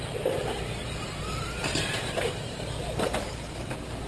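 Radio-controlled 2WD short course trucks racing on a dirt track, their motors heard as a faint whine that rises about one and a half seconds in, with a few sharp knocks.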